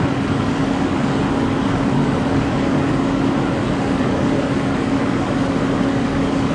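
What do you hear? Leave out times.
Steady airport apron drone: an even rushing noise with a constant low hum that neither rises nor falls.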